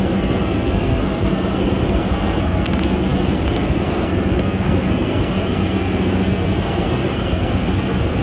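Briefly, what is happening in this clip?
Mexico City Metro Line 2 rubber-tyred train running, a steady loud rumble and hiss.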